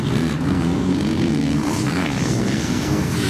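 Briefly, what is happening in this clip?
Motocross dirt bikes ridden on a track, their engines revving up and down with the throttle through the turns, pitch rising and falling continuously.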